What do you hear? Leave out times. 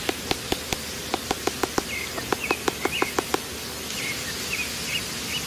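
Forest ambience with insects and birds chirping.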